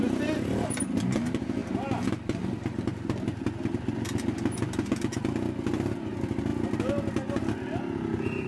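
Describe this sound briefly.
Trials motorcycle engine revving up and down in repeated short blips, with sharp knocks and clatter as the bike is worked over rocks.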